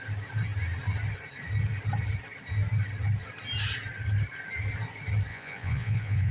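A few sharp computer mouse clicks, some in quick runs of two or three, over a low, uneven rumble.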